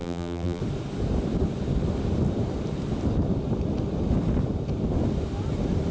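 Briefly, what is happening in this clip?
Wind buffeting the microphone: a loud, uneven low rumble.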